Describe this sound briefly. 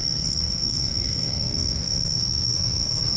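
Chorus of night insects such as crickets: a steady high-pitched trill.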